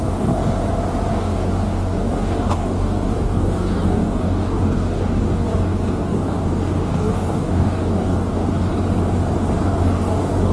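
Steady low hum of a ship's engine running, with a faint higher tone over it.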